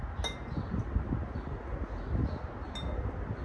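A metal spoon clinking twice against a dish, about two and a half seconds apart, each clink ringing briefly.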